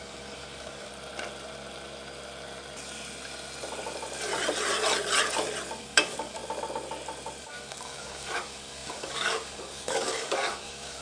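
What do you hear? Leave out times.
Steel ladle stirring chickpea curry in a metal pot as it sizzles, in two bouts of scraping with sharp clicks of spoon on pot.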